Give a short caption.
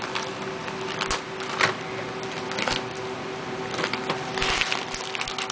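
Plastic mailer bag rustling and crinkling while it is cut open with scissors, with scattered sharp clicks and crackles from the scissors and handling.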